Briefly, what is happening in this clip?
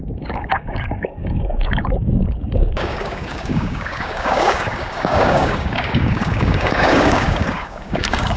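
Water splashing and sloshing close to the microphone as a dog swims, with reeds brushing past, heard from a camera harnessed to the dog's back.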